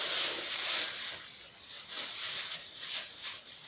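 Thin plastic carrier bag rustling and crinkling as it is handled, in faint irregular bursts with short pauses between them.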